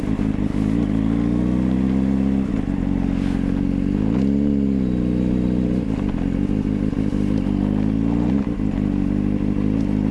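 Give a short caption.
Suzuki GSR400's inline-four engine through a twin Yoshimura exhaust, running at low speed.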